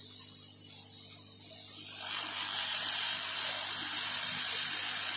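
Hot-air rework gun blowing on a circuit board to desolder a small component: a steady hiss over a faint low hum. The hiss grows much louder and fuller about two seconds in.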